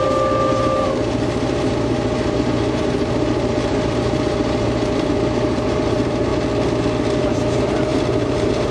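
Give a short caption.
Steady engine and running noise inside the cab of a T-class diesel-electric locomotive.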